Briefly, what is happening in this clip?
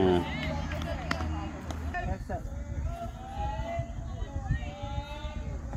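Indistinct distant voices and calls over a low steady rumble.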